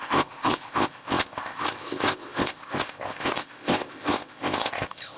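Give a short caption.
Ice being bitten and crunched in the mouth, with passion fruit and its seeds.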